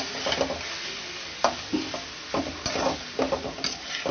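Minced meat and vegetables sizzling in a metal kadhai while a spatula stirs them, with a steady frying hiss and several sharp scrapes and knocks of the spatula against the pan.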